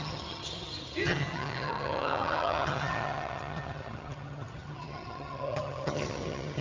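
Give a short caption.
Futsal players shouting and calling to each other across a large sports hall, with repeated thuds of the ball being kicked and bouncing on the court.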